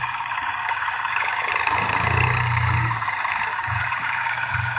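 Diesel tractor engines working under load in deep sand, a front-loader tractor pushing another tractor from behind. The low engine rumble swells about two seconds in, then pulses twice near the end.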